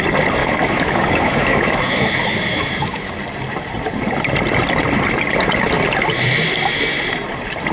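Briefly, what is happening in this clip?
Scuba diver breathing through a regulator underwater.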